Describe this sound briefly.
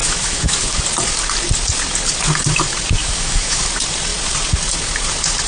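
A hand kneading chicken pieces in a thick yogurt and spice marinade in a steel bowl: irregular wet squelches and slaps, with a few sharper knocks.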